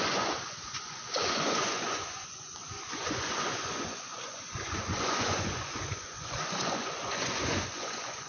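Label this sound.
waves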